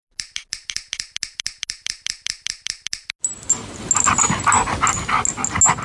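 A dog eating from a glass bowl: a quick, even run of clicks, about six or seven a second, for about three seconds, then a rougher, noisier stretch with scattered clicks.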